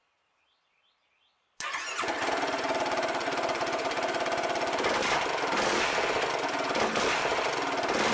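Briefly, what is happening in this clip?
Yamaha YFZ450R's single-cylinder four-stroke engine running through its stock exhaust with a new K&N air filter and no fuel tune, a tiny bit muffled.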